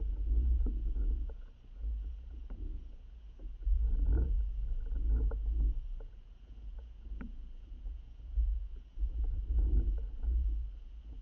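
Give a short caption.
Underwater sound picked up by a submerged camera.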